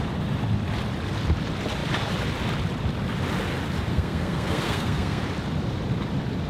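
Wind buffeting the microphone in a steady low rumble, over the wash of waves around the pier.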